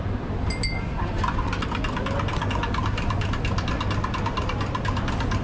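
A metal spoon stirring a drink in a cup, clinking quickly and evenly, about nine times a second for some four seconds, over the steady din of a busy hawker centre. There is a single ringing clink about half a second in.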